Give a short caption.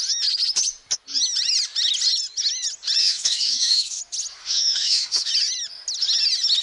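Bird-lure recording of crimson sunbird ('kolibri ninja') calls: a fast, nearly unbroken stream of high, thin chirps and short twittering whistles, loud, with only a few brief breaks.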